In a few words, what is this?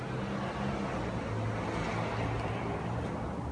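vehicle engine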